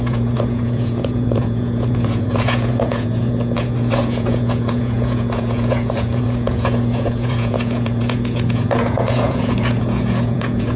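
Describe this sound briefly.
Sculpting tools working on Sculpey polymer clay: faint scraping and scratching.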